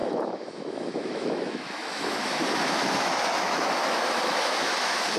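A heavy lorry passing on a wet road: a rushing hiss of tyres on the wet surface under the engine, building to its loudest about three and a half seconds in.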